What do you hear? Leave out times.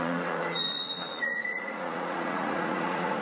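A 2018 BMW M2's turbocharged inline-six running hard on track, heard from inside the cabin. Its pitch climbs in repeated runs and steps down between them as it changes gear.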